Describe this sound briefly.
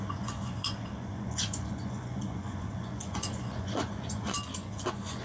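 Eating noodles with plastic chopsticks from a ceramic bowl: scattered sharp clicks and clinks of the chopsticks against the bowl, mixed with chewing and mouth sounds.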